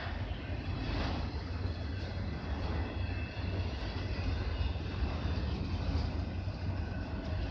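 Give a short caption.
Freight train of autorack cars rolling past close by: a steady rumble of steel wheels on rail, with clickety-clack knocks as the wheels cross rail joints.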